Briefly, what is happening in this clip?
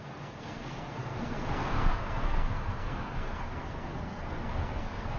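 Wind rushing through bare treetop branches, swelling in two gusts and easing off between them.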